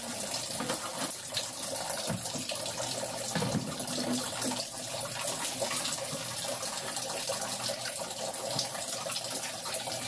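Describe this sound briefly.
Steady rush of running water, like a tap left running into a basin or bucket in a small bathroom, with a few light knocks of plastic clothes hangers being handled.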